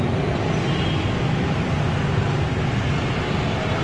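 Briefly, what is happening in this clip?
Steady low rumble of background noise like street traffic.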